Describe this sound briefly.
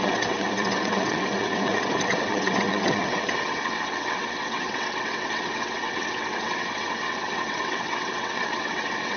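Indesit IWC6165 washing machine in its first rinse: the drum motor turns the load with a steady hum while water swishes in the drum.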